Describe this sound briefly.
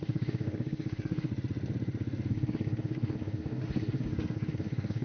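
Honda EX5 motorcycle's single-cylinder four-stroke engine running at a steady, even pace while riding, with a fast regular exhaust pulse, heard close up from the rider's seat.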